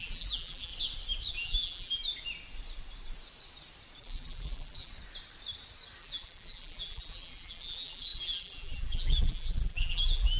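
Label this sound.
birds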